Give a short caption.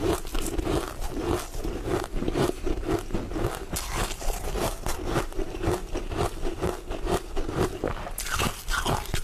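Close-miked eating: a person biting into and chewing a soft cake with a flaky, crumbly coating, with constant fine crackling, crunching and mouth smacks.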